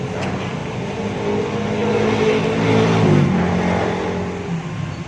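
A motor vehicle's engine running past close by, growing louder to a peak a little past the middle, dropping in pitch and fading away, over a steady low traffic rumble.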